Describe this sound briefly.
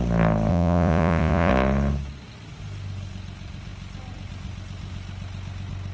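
Diesel engine of a six-wheel dump truck held at high revs to drive the hydraulic hoist as the loaded bed tips up and the soil slides out, with a few sharp knocks.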